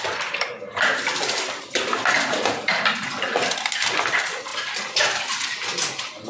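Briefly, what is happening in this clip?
Backgammon checkers clacking onto the board and dice clattering, a series of sharp irregular clicks over a steady room background.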